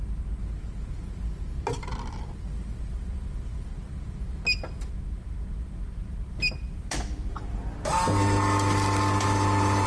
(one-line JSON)
{"title": "Aldwarke Lane, Rotherham, hot drinks dispenser", "date": "2010-07-06 18:14:00", "description": "Hot drinks dispenser", "latitude": "53.45", "longitude": "-1.33", "altitude": "27", "timezone": "Europe/London"}